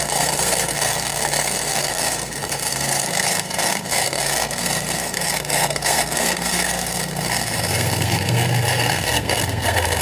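Flux-core wire-feed welding arc from a Miller Millermatic 211 run without shielding gas: a steady crackling sizzle as a weld is laid on a steel patch plate in a skid-steer track frame.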